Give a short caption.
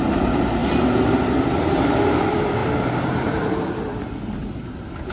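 Mack LEU garbage truck with a McNeilus Atlantic front-loader body working at the curb. Its diesel engine revs up and settles back several times, with two longer rises, as it drives the hydraulics of the cart-grabbing arm. Short air-brake hisses and knocks come in between.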